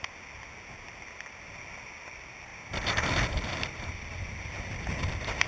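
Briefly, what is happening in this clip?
Wind and handling noise on an action camera's microphone: a faint steady hiss with a few light clicks.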